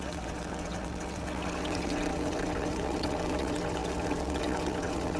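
Oceanic BioCube protein skimmer running in a saltwater tank's filter chamber: its small pump hums steadily while water and air bubbles churn through it. The hum gets slightly louder about halfway through.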